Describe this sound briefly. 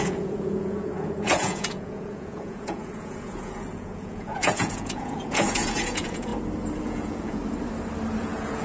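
Irregular metal clanks and knocks from a truck's under-chassis spare-wheel carrier being worked with a long wheel brace to lower the spare tyre.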